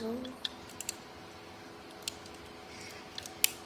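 A handful of scattered light plastic clicks as the parts and joints of an assembled RX-93 ν Gundam plastic model are handled and posed.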